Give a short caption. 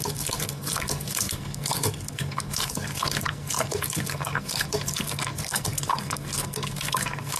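Slime being handled by hand, pressed, stretched and squished.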